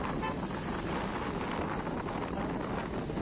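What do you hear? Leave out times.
Steady rush of wind buffeting a phone's microphone on a moving motorcycle, with the motorcycle's engine running underneath.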